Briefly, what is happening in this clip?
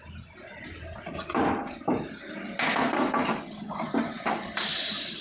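Metal hand tools and loose engine parts clanking and clattering in several bursts, some ringing briefly.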